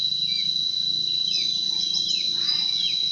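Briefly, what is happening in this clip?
Steady high-pitched insect trill.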